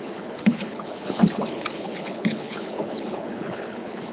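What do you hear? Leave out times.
A wet fishing net is hauled by hand over the side of a small boat, with a steady wash of dripping and splashing water. Several sharp knocks against the boat come through it.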